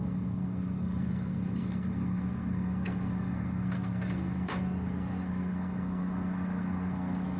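Steady low mechanical hum with one constant tone, and a few faint clicks, the sharpest about four and a half seconds in.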